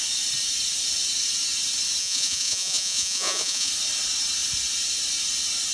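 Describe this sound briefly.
Compressed air hissing through an air-hose chuck on a tractor front tire's valve stem as the tire is inflated.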